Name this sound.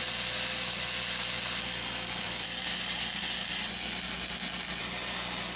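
welder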